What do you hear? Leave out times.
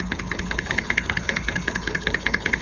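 Model Rider-Ericsson hot air engine, a 1/10-scale PM Research kit, running steadily with a fast, even mechanical clatter from its pistons and beam linkage.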